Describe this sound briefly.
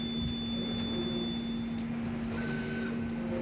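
Laser cutting machine running with a steady hum, its motors giving short high tones of different pitches as the head makes small moves.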